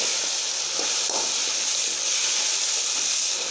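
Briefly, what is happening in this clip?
Fried onions, garlic and ginger sizzling in hot oil in a metal karahi, a steady hiss just after ground tomatoes have gone into the oil, with a few faint scrapes of a slotted spoon stirring.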